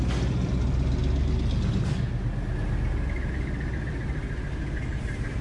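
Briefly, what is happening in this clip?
Vehicle engine idling with a steady low rumble, heard from the street.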